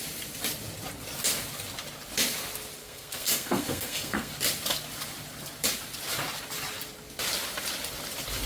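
Scattered sharp snaps and crackles of leaves, stems and twigs being handled and broken by hand, thickest in the middle, over a quiet forest background.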